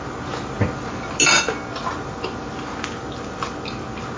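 A single short clatter of dishes about one and a half seconds in, with a few faint clicks around it, as food is picked up off a plate.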